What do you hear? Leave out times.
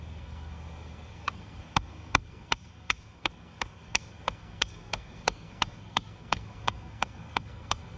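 Knife being batoned down through a wooden stick to split kindling, struck with a chunk of split wood.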